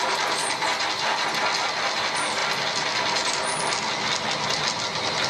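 Vertical milling machine running a large twist drill through a metal plate: a steady, loud mechanical cutting noise mixed with the hiss of an air-mist coolant spray on the drill.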